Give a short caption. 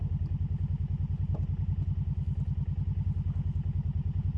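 Four-wheeler (ATV) engine running steadily with a fast, even low pulse.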